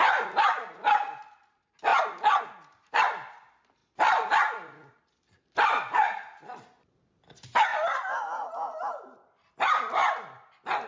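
Poodle barking repeatedly in quick pairs and triplets, with a longer, wavering drawn-out bark about seven and a half seconds in.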